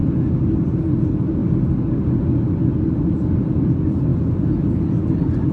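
Boeing 737-800 cabin noise in flight: a loud, steady low roar of airflow and its CFM56-7B turbofan engines, heard from inside the passenger cabin.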